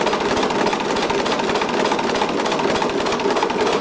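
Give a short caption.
Homemade two-stage compressed air engine, built from an old two-stage air compressor, running steadily with a fast, even mechanical clatter. The clatter comes from heavy valve springs rattling the valves against the cams.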